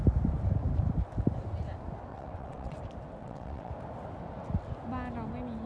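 Footsteps on pavement, a few knocks in the first second and a half, then a steady outdoor background hum. About five seconds in, a person's voice begins.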